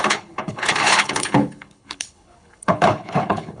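Hands working audio cables and plug connectors at the back of rack-mounted power amplifiers: rustling with sharp clicks and knocks against the metal chassis, in two spells with a short pause between them.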